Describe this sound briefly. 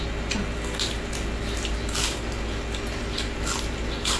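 Close-up chewing of raw cabbage and grilled pork: irregular, sharp wet crunches and mouth clicks.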